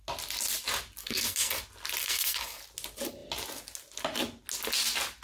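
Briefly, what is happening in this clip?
Crunchy bead-filled slime being squeezed and kneaded by hand.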